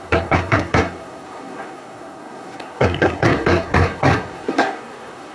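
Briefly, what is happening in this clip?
Knocking on a door.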